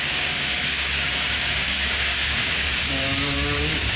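Steady hiss with a low hum inside a gondola cable car cabin as it gets under way out of the station. A voice sounds briefly near the end.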